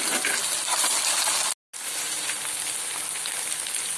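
Sago-and-potato vadai deep-frying in hot oil in a pan: a dense crackling sizzle. It cuts out for a moment a little under two seconds in, then the sizzle carries on, steadier and slightly quieter.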